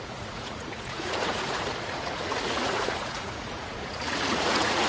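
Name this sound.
waves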